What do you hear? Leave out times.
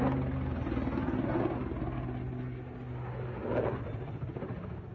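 ATR 72 twin-turboprop airliner's engines and propellers droning overhead as it falls in a flat spin after a stall. The drone is loud and noisy and fades a little.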